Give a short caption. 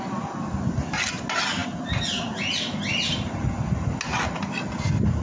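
Steel spoon clinking against a steel cooking pot and scraping through curry as food is ladled onto a plate.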